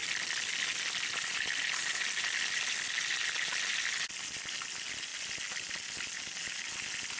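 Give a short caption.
Fish frying in oil in a nonstick pan on a portable gas stove.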